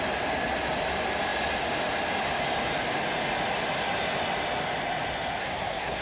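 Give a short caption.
ET2 DC electric multiple unit approaching and passing.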